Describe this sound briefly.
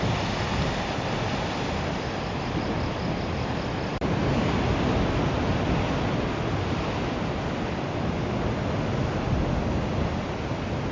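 Sea surf washing and breaking against rocks at the foot of a cliff.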